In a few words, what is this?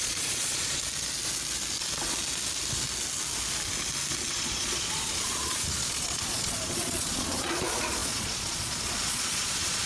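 frying meat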